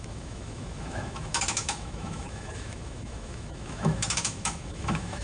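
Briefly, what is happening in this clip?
Click-type torque wrench ratcheting on the rear shock's lower bolt nut while it is torqued toward 30 foot-pounds.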